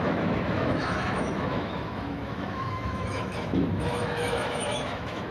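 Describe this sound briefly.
Freight train wagons rolling past: a steady rumble and rattle of steel wheels on the rails.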